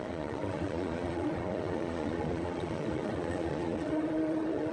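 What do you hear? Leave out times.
Historic train hauled by E.626 and E.428 electric locomotives running, heard from a carriage window.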